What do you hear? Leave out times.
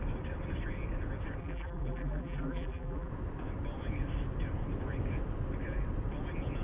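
Steady road and engine noise of a car at highway speed, heard from inside the cabin through a dashcam microphone, with indistinct voices under it.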